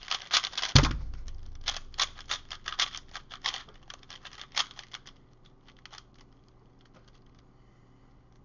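Fast clicking and clacking of a Cubicle Labs Valk M 3x3 speedcube being turned during a speedsolve, with one loud thump about a second in. The turning stops about five and a half seconds in, leaving a few scattered clicks.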